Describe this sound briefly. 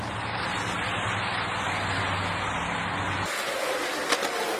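Skateboard wheels rolling over asphalt with a steady rumble.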